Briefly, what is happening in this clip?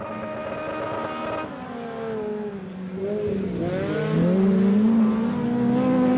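Several dirt-track stock cars racing at full throttle.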